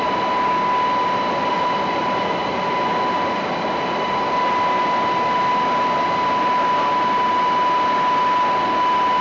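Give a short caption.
Helicopter cabin noise: the turbine and rotor drone steadily, with a loud high whine held on one pitch.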